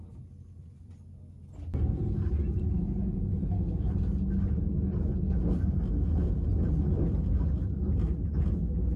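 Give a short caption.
Electric tram running, heard from inside the car: a steady rumble of the wheels with the motors' hum.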